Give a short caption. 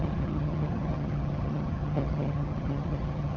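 Running noise heard from inside a Hankyu Kyoto Line train carriage as it pulls into the station: a steady rumble with a low, even hum and a few faint ticks.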